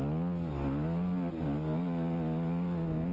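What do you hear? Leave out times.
Dirt bike engine heard up close from the bike itself, revving hard up a dirt trail.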